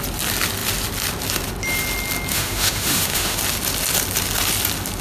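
Plastic bubble wrap crinkling and rustling in a run of small crackles as it is handled and cut open with scissors.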